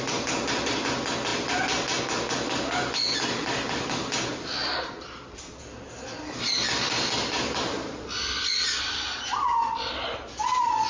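White cockatoo vocalizing in its cage: a long stretch of harsh, noisy sound, then two short calls near the end, each falling slightly in pitch.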